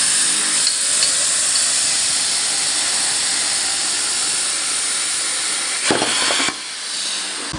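CNC plasma tube notcher's torch cutting steel tubing: a loud, steady hiss of the plasma arc, which gives way about six seconds in to a brief different burst and then a quieter stretch.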